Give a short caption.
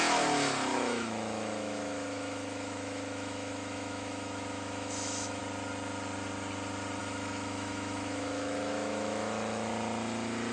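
Ford Pinto 2.1-litre four-cylinder race engine, with twin Weber 48 carburettors and a Simpson exhaust manifold, running on an engine dyno.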